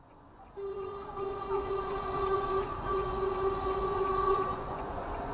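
Train horn sounding one long blast of about four seconds over a rumble that grows steadily louder.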